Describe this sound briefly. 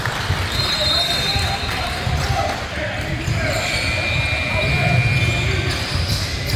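Basketball bouncing and dribbling on a hardwood gym floor, with footfalls, brief high sneaker squeaks now and then, and indistinct voices of players and spectators, all echoing in a large hall.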